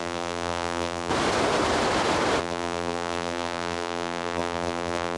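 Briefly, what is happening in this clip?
Gentle lagoon waves washing against the shore over a steady rush, with a few brief louder swells, two of them stronger than the rest.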